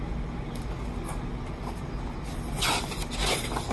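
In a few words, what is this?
book page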